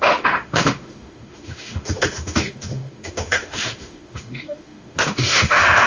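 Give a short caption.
Small off-camera handling noises: scattered clicks and taps.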